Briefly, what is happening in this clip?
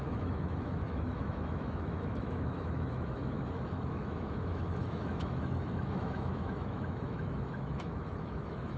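Steady road and engine noise from inside the cabin of a moving car.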